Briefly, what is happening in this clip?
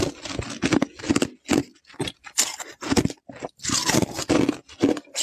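Slushy ice being bitten and chewed close to a clip-on microphone: a dense, continuous run of crisp crunches and crackles.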